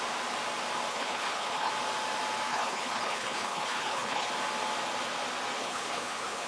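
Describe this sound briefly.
Treadmill DC motor running steadily on its control board, spinning a wheel on its shaft.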